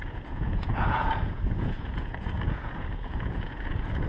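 Mountain bike riding downhill on a dirt trail: wind buffeting the GoPro's microphone over the rumble and rattle of the tyres and bike, with scattered clicks and a brief higher-pitched noise about half a second in.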